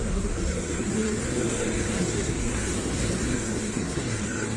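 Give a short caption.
Street traffic: motorcycles and cars running past steadily.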